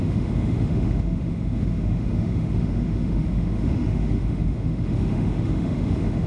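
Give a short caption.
Steady low roar inside the cabin of a Boeing 737-800 on descent: its CFM56-7B turbofan engines and the airflow over the fuselage, heard from a window seat over the wing.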